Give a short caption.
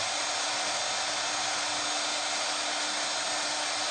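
Two spindles of a 1325 double-spindle CNC router running and cutting with V-bits: a steady, high-pitched whir and hiss with a constant low hum underneath, unchanging throughout.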